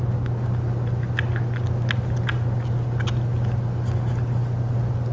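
Fillet knife cutting through a deer's hide around the anus: a scatter of small crisp clicks and crackles, over a steady low hum.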